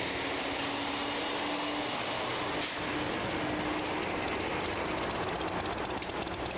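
Steady road and engine noise of a vehicle travelling at highway speed, a hiss with a low steady drone under it. It cuts off abruptly near the end.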